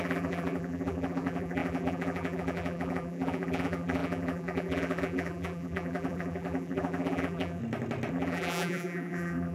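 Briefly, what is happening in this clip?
Ported Suzuki Satria FU 150 four-stroke single, tuned for drag racing, revved hard through its exhaust.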